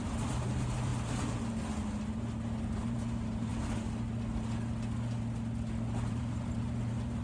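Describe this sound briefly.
A vehicle engine running steadily as the vehicle drives, its pitch shifting a little now and then, with frequent short knocks.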